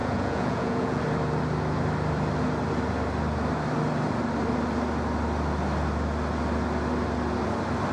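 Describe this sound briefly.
Heavy vehicle engine running steadily in a tunnel, a loud continuous drone whose pitch drifts slightly.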